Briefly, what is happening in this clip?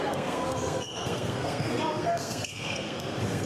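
Basketballs bouncing on a hardwood gym floor, with short high sneaker squeaks, over a steady hubbub of many people talking. The sound echoes as in a large hall.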